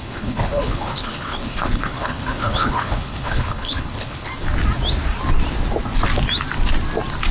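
Birds calling in short chirps over a quiet outdoor background, with footsteps on a path coming in about halfway through as a run of soft crunching steps.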